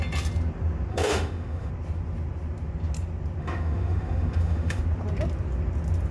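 Clinks and knocks against a metal cooking pot as a live coal is set into a foil cup on the keema for coal smoking, with one louder knock about a second in and a few lighter clicks after. A steady low hum runs underneath.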